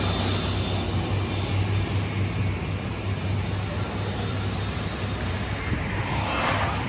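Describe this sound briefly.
City street traffic at an intersection: a steady low rumble from a city bus moving off across the crosswalk and cars driving through.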